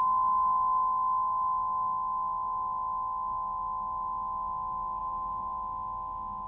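Quartz crystal tubes of a Quartzophone crystal harp ringing after a felt-mallet strike at the start, several notes sounding together as long, pure, steady tones that slowly fade.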